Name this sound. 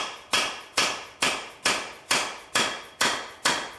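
hammer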